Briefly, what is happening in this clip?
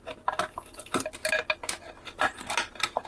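Irregular small clicks, taps and rustles of hands fitting a taped transformer and a wired circuit board into a plastic power-supply case.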